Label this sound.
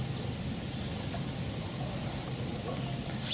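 bird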